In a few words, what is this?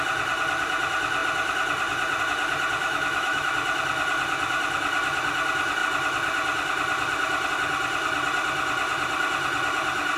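diesel engine cranking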